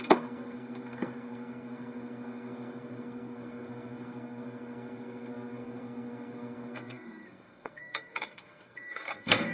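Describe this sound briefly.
Repaired Breville BM0734XL microwave oven running with a steady, even hum, the normal sound of a working oven and no longer the loud humming its fault had caused.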